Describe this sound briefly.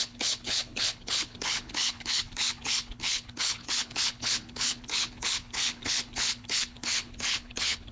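A metal spoon scraping and scooping packed freezer frost in irregular strokes.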